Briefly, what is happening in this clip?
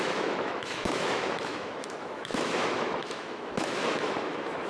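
Aerial fireworks display: a rapid run of shell bursts.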